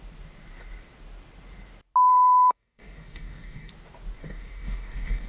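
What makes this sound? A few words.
bleep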